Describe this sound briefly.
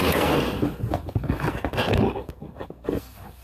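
A few irregular knocks and clatter.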